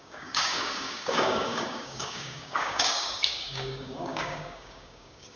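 Table tennis rally: a celluloid-type ball clicking sharply off paddles and the table, about ten hits at an uneven pace over some five seconds, echoing in a large sports hall.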